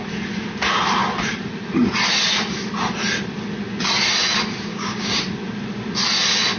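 A man breathing hard from exertion, with loud, forceful breaths about every one to two seconds.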